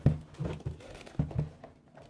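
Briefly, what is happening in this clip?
Hands handling and bending stiff veg-tanned leather pieces into shape.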